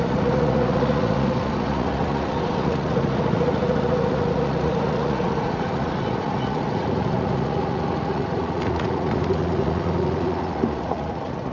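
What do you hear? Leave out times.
Car engines idling and running in traffic, swelling and fading.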